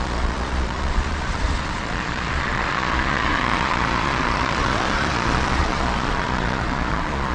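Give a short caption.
Steady city road traffic: cars, vans and trucks driving past on a wet, slushy road.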